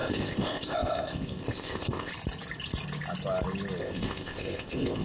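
Water from a small submersible pump's return hose splashing into a washing-machine-tub goldfish pond. It makes a steady hiss broken by many separate drip-like plops.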